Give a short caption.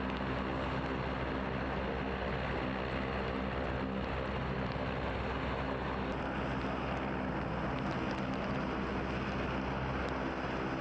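Westland Merlin HM1 helicopter running steadily, with the even, pulsing hum of its rotors over a broad turbine rush and no change in pitch.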